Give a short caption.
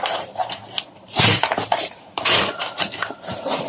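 Unboxing handling noise: a cardboard shoebox being opened, with tissue paper rustling and crinkling in irregular bursts and a few sharp knocks as a sneaker is moved about in the box.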